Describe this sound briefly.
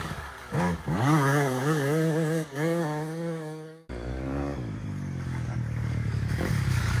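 Dirt-bike engine revving hard through the gears as the rider accelerates along a muddy track.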